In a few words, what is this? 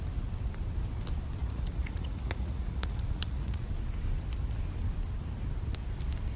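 campfire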